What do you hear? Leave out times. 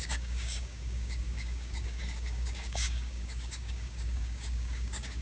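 TWSBI ECO fountain pen writing by hand on thin planner paper.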